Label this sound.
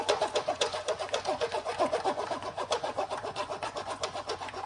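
spoon in strainer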